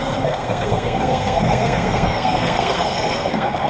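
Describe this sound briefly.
Underwater sound picked up through a dive camera's housing: a steady, muffled rush of water.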